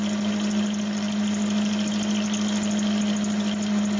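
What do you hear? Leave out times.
End mill in a Myford milling attachment cutting a keyway slot in a steel shaft on a Myford ML7 lathe: the milling spindle's motor runs with a steady hum under the hiss of the cut.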